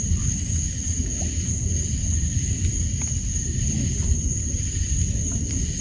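Outdoor night ambience: a steady low rumble with a constant high-pitched whine over it and a few faint ticks.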